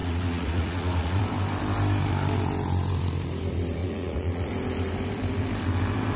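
Several small go-kart engines running at racing speed as the pack laps the oval, a steady buzz that gets a little louder near the end as the karts come by.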